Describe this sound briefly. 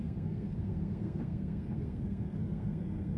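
Steady low cabin rumble inside a Boeing 737-800, its engines and air system running with a constant hum.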